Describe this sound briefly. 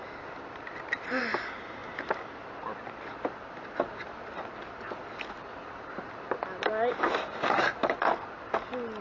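A cardboard toy box and its plastic packaging being handled and opened, giving scattered short rustles and clicks.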